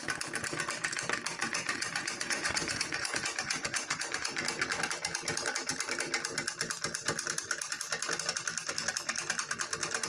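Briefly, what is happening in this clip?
Wind-up penguin toy being wound.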